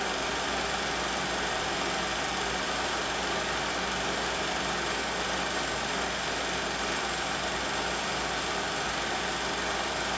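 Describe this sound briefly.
16mm film projector running: a steady mechanical whir and clatter from the motor and the film moving through the gate, unchanging throughout.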